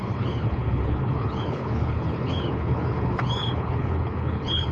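Young kittens mewing: short, high-pitched cries that rise and fall, about one a second, over a steady low background rumble.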